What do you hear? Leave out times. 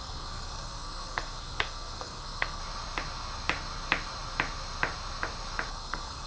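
Kitchen knife chopping boiled eggs on a plastic cutting board.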